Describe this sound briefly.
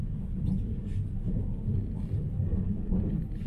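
A JR Hokkaido 789 series electric train running, heard inside the passenger car: a steady low rumble from the wheels on the rails, with a few faint light clicks.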